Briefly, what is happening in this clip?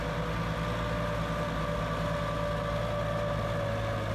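Kubota M6040SU tractor's diesel engine running steadily under load as it pulls a rotary tiller through flooded paddy mud, with a held whining tone over the engine note.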